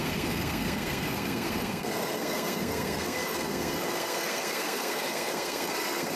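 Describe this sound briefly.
UH-60 Black Hawk helicopter running, a steady turbine whine over rotor noise.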